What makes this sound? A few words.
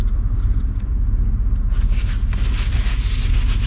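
handling noise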